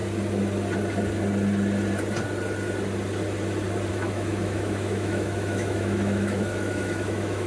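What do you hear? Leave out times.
Coal Iron Works 12-ton hydraulic forging press running under load as it squeezes a hot 35 mm square steel bar between flat dies: a steady low hum.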